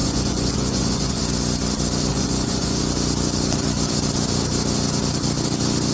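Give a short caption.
Blank soundtrack of a silent film: steady hiss with a low, even hum, unchanging throughout and with no other sound.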